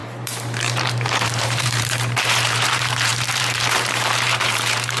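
A Ziploc plastic zip-top bag crinkling in quick, irregular crackles as hands squeeze and knead raw chicken with dry seasoning inside it.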